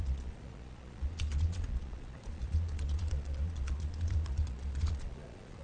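Computer keyboard typing in short bursts of keystrokes as a username and then a password are keyed into a login form, over a low steady hum. The typing stops a little under five and a half seconds in.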